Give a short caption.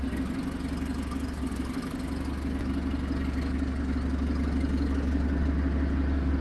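Clark forklift's engine idling steadily, a constant low hum.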